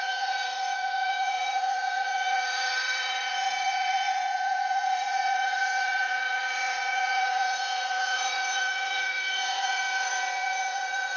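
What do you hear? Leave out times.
Federal Signal 2001-130AC electromechanical rotating outdoor warning siren sounding a loud, steady alert tone held at one pitch. The sound swells and fades gently as the horn turns toward and away.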